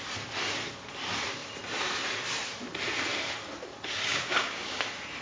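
Small plywood machine being slid and shifted by hand on a wooden tabletop: a series of rubbing, scraping swells with a couple of light knocks about four and four and a half seconds in.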